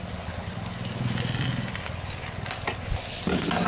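Eggs sizzling as they fry in a nonstick pan, with metal tongs and a spatula clicking against the pan a few times. The loudest is a pair of clacks about three and a half seconds in.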